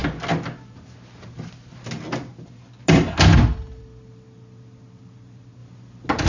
Door Open & Close 1 (On-Axis)
Recording of a door being opened and closed, and then opened and closed again. Very slight footsteps (on carpet) can be heard. The microphone (Sennheiser MKH-50) was intentionally placed about 5 feet away from the door so as to capture some of the natural room sound/reverb (which is very subtle). I have another recording available of the exact same door and mic setup, but aimed slightly off-axis to capture just a bit more room sound.
Recorded into a Tascam 208i audio interface and into Adobe Audition. Very minor processing (low-cut at 80Hz to remove low-freq rumble).
clean, door, close, wooden, metal, handle, open, space, repeat, opening, doorknob, shut, foley, office, dry, closing